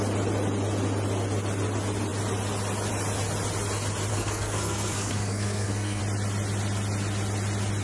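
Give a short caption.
C-130J turboprop engines and propellers heard inside the cockpit: a steady low propeller hum over a constant wash of engine and airflow noise.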